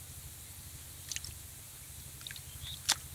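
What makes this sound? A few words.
fish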